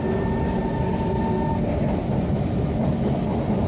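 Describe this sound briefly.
Interior running noise of a Kawasaki C151 metro train travelling at speed on an elevated track: a steady low rumble with a few clicks from the wheels on the rails. A steady whine runs through it, fading out and back in a few times.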